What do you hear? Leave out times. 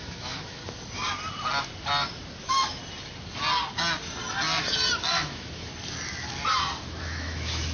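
A flock of white domestic geese honking: about a dozen short calls, one after another at uneven gaps, as the birds crowd round begging for food.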